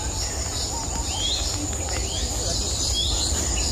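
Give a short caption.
Tropical forest ambience: a steady high-pitched insect drone.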